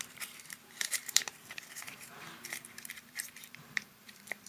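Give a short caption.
Foil Whiskas wet cat-food pouch crinkling in the hand as it is squeezed over a glass bowl, a steady run of small irregular crackles and clicks.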